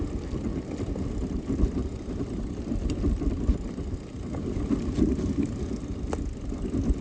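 Mountain bike rolling along a dirt trail: an uneven rumble of the tyres on the packed dirt and the bike shaking over the bumps, with a couple of sharp clicks, one about two and a half seconds in and one about six seconds in.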